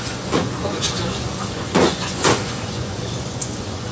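Three short knocks or bumps over low room hum: a faint one about half a second in, the loudest about two seconds in, and another half a second after it.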